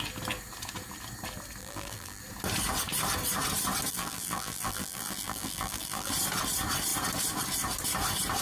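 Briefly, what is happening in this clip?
Continuous rapid rasping and scraping of kitchen utensils in food preparation.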